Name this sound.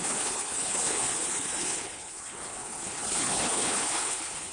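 sea waves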